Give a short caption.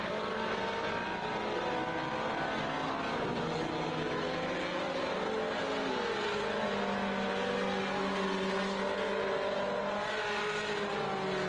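A pack of Super Stock four-cylinder race cars running laps on a dirt oval, several engines overlapping as they rise and fall in pitch through the turns.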